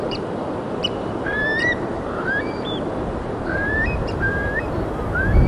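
Wild birds calling: a dozen or so short, rising whistled calls from several birds, over a steady background rush.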